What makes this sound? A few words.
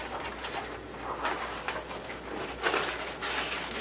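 paper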